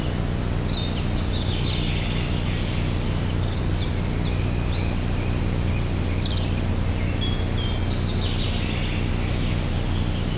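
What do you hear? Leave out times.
A songbird singing faintly.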